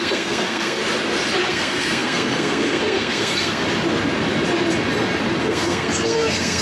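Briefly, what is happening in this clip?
Covered hopper cars of a freight train rolling steadily past at close range, wheels clicking over the rail joints. Steady ringing squeals from the wheels come and go.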